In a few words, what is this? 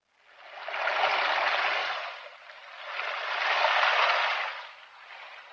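stream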